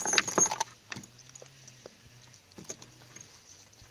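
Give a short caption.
A dog chewing and tearing an ear of sweetcorn in its husk, a fast irregular run of crunches, with its metal chain and collar clinking on the wooden boards.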